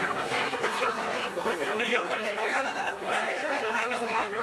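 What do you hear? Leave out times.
Several people talking at once: overlapping conversation and chatter in a large, echoing room, with no one voice standing out.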